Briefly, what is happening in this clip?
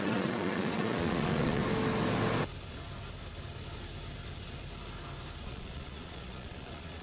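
Freight trains behind Norfolk Southern diesel locomotives.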